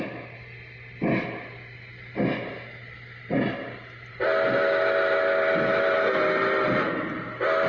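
Onboard sound system of a Lionel O-gauge Pere Marquette 1225 Berkshire model steam locomotive: slow steam chuffs, about one a second, as the engine creeps along. About four seconds in, the steam whistle blows a long blast of several tones, pauses briefly, then blows again, with the chuffing continuing underneath.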